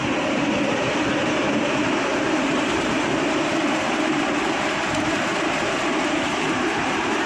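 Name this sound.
car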